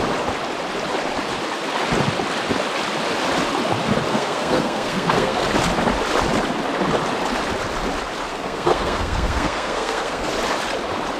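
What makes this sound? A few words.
kayak paddle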